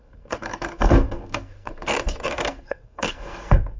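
Wooden lower sash of an Andersen 400 Series double-hung window being pushed back into its vinyl jamb track: a run of clicks, knocks and scraping. The loudest knocks come about a second in and near the end.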